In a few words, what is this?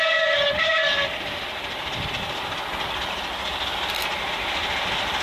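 steam whistle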